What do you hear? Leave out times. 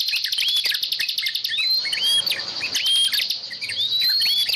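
Bird-lure recording of prenjak and ciblek prinias and trucukan (yellow-vented bulbul): rapid, overlapping high chirps and short rising whistle notes, repeated without a break.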